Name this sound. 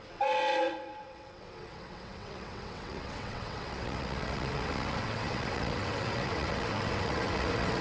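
diesel railcar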